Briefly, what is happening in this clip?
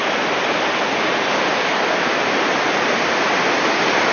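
Ocean surf from a hurricane swell breaking on a rocky shore.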